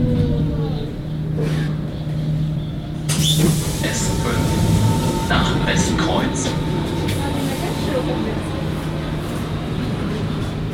Buchberger Str., Berlin, Deutschland - S5 Recording, Station Lichtenberg
This recording was done inside the S5, with a zoom microphone. The recording is part of project where i try to capture the soundscapes of public transport ( in this case a train)